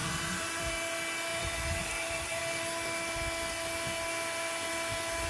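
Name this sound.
vacuum cleaner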